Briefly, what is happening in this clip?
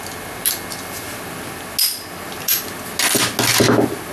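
Metal clicks from the picking tools and the brass FTH Thirard Mach 3 padlock as it is picked open: a few sharp, separate clicks.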